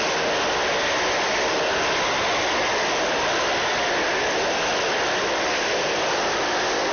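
Motorcycles circling inside a steel-mesh globe of death with their engines held at high revs: a loud, steady, unbroken drone.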